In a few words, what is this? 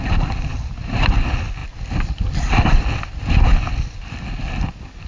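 waves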